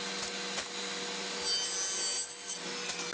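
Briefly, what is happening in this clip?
Spindle moulder (wood shaper) running with a steady hum, its cutter biting into hardwood boards in several loud noisy bursts as pieces are fed past.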